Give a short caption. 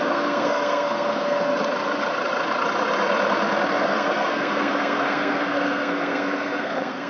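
A motor vehicle's engine running steadily, a constant hum with a droning tone.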